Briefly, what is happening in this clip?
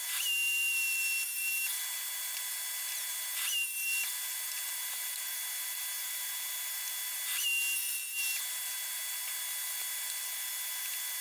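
Table saw running with dust extraction, crosscutting small blocks off a wooden strip: about eight short cuts, each adding a brief higher whine over the steady noise of the spinning blade.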